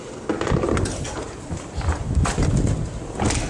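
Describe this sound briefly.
A series of sharp knocks and clicks.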